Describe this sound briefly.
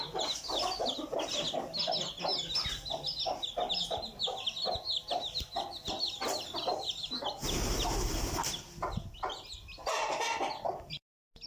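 A hen clucking among her newly hatched chicks, whose many short high peeps run on throughout.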